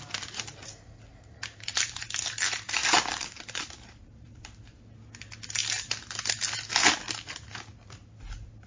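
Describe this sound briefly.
Topps Chrome trading cards being handled and sorted by hand.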